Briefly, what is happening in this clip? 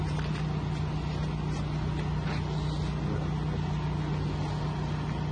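An engine running steadily at idle, an even low hum, with a few faint knocks.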